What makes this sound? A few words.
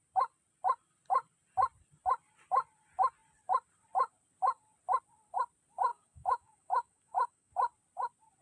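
waterhen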